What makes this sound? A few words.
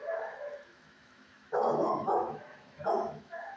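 dog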